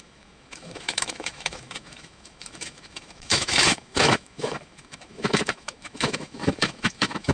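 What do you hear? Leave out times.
Box cutter blade scraping and clicking as it cuts holes through the plastic lid of a Sterilite storage bin, with scattered knocks of the lid being handled.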